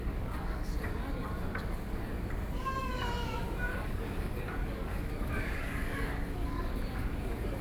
Minquan West Road Station, Taipei City - in the MRT stations